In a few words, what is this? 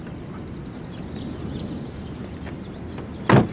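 car door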